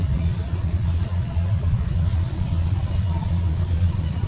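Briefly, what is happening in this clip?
Steady, high-pitched chorus of insects, with a constant low rumble underneath.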